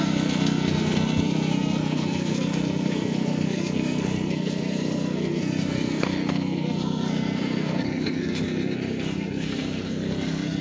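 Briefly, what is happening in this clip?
Small engine of a rice reaper running steadily.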